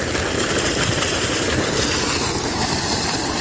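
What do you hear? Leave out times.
Water gushing from the discharge pipe of a surface pump driven by a 3 HP permanent-magnet DC motor, with the steady hum of the motor and pump running.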